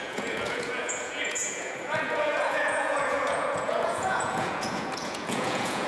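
Indoor futsal play in a reverberant sports hall: the ball being struck and shoes squeaking on the court floor, with players shouting to each other, the shouting louder from about one and a half seconds in.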